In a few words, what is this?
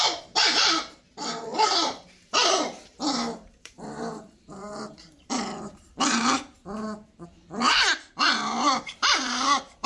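puppy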